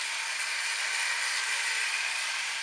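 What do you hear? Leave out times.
Late-1920s Lionel Standard Gauge #380 electric toy locomotive running around a loop of track: the steady running noise of its electric motor, gears and wheels on the rails.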